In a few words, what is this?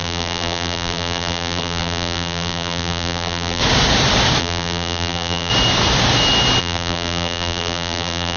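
fountain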